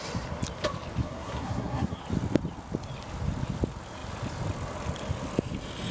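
A bicycle rolling over cracked asphalt, rattling, with a few sharp clicks and knocks from the bike, under a steady rumble of wind on the microphone.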